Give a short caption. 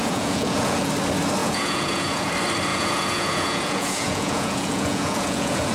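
HPR CM5000 VD vertical form-fill-seal packing machine with auger filler running, packing 100 g bags of Turkish coffee. A steady machine hum.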